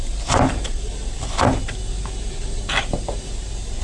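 Crinkle-cut knife chopping carrot on a wooden cutting board: three sharp knocks about a second apart, followed by a couple of fainter taps near the end.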